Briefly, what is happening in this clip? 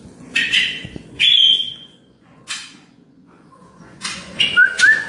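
Caged ciblek songbird calling: loud, sharp single calls.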